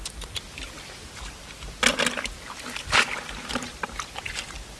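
Hands picking snails out of shallow water and wet weeds: scattered small splashes and squelches with light clicks of snail shells knocking together, loudest about halfway through.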